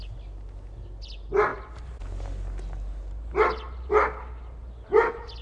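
A dog barking: single short barks, the first about one and a half seconds in, then four more in the second half, two of them close together each time.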